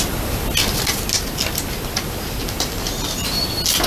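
Paper stickers being handled: a Panini sticker peeled from its backing and laid on the album page, giving a handful of short, crisp paper crackles, the loudest about a second in and another just before the end.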